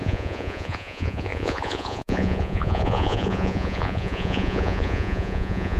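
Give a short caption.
Water lapping and splashing around a small boat at the waterline, with wind rumbling on the microphone.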